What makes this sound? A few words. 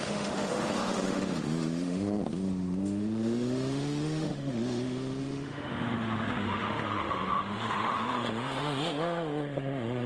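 rally car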